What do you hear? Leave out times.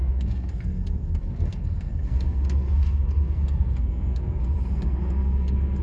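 Steady low rumble of a car driving at motorway speed, heard from inside the cabin: road, engine and wind noise.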